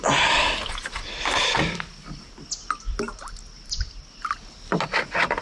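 Water poured from a plastic gallon jug into a small metal pot, splashing and gurgling for about two seconds, then a few light clicks and knocks.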